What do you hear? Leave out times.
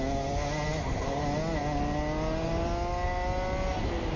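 Rotax Max 125 cc single-cylinder two-stroke kart engine heard onboard at racing speed. Its pitch climbs and drops again and again as it accelerates and slows through the lap, over a steady rush of noise.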